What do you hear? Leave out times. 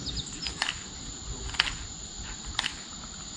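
A steady high-pitched insect drone with scattered sharp clicks from a baitcasting reel being cranked and handled during a lure retrieve.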